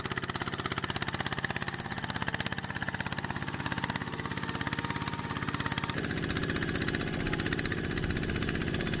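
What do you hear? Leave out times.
Single-cylinder diesel engine of a two-wheel walking tractor running steadily while it hauls a trailer of rice sacks through deep paddy mud. Its note shifts abruptly a few times.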